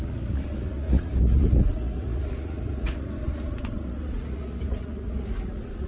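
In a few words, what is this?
door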